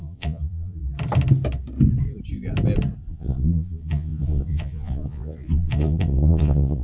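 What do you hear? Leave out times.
Indistinct voices over an uneven low rumble, with scattered short clicks.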